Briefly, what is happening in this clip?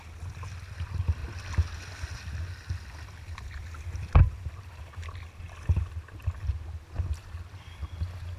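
Kayak moving through choppy water: a steady low rumble, with a few sharp slaps of waves against the hull.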